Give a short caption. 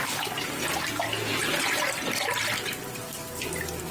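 Cow's milk sloshing and swishing in a large pot as it is stirred with a wooden stick, mixing in the rennet.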